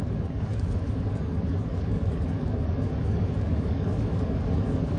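Steady road and engine rumble heard inside the cab of a moving vehicle at road speed: a low, even drone.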